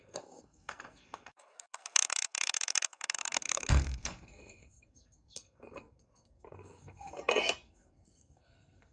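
Hammered copper pot scraping and clinking against a glass plate as it is pressed and turned to check that its rim sits level. There is a loud stretch of fast scraping from about one and a half to four seconds in, ending in a dull knock, and a shorter burst near the end.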